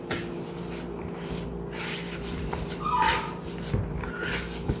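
Hand squeezing and kneading crumbly almond-flour dough in a plastic mixing bowl: soft, irregular squishing and rubbing with small knocks against the bowl.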